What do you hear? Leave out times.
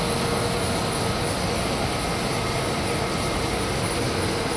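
Arsoma EM280 label printing press running at a steady speed: an even, loud mechanical drone with a few steady whines, as the label web runs through its rollers.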